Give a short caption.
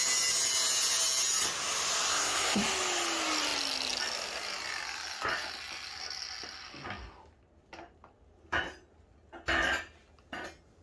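Makita angle grinder with a cutoff wheel cutting through the steel tubing of a shopping cart.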